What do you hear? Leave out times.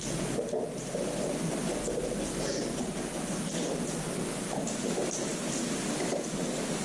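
A steady low rumble and hum of room noise, with faint scattered clicks.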